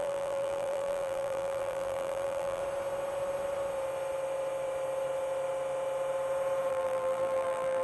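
Steady whine of a 7-inch FPV quadcopter's motors and propellers in cruise, one held tone with a fainter higher overtone, sinking slightly in pitch and wavering near the end.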